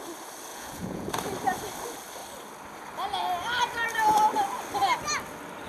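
Water splashing and churning as children jump into and swim in a swimming hole, with children's voices shouting and calling about halfway through.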